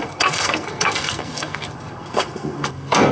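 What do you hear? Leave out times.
Sharp metal-on-metal knocks from work on a motorhome's steel front suspension while the shock absorber is fitted: a few light clicks.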